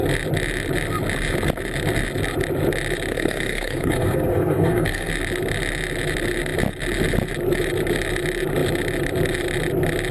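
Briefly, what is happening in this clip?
Blokart land yacht under sail: a loud, steady rumble and rush from its wheels rolling over the ground, with wind on the microphone.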